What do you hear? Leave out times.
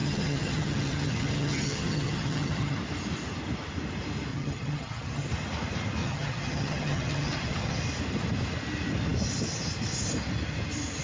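Intermodal freight train's flatcars carrying highway trailers rolling past: a steady low rumble of wheels on rail.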